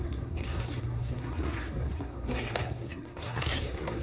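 A hand squelching and scraping through wet marinated raw chicken in a steel bowl, in irregular wet squishes, over a steady low hum.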